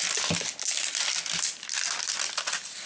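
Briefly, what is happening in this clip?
Crinkly clear plastic wrapper rustling and crackling as hands pull it off a small cardboard blind box.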